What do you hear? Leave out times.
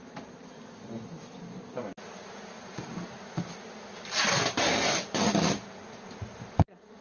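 A swarm of honeybees buzzing steadily as it is worked down into a cardboard box.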